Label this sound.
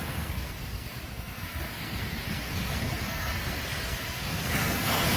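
ocean waves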